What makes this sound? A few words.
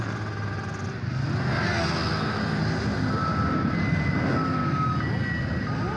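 motorcycles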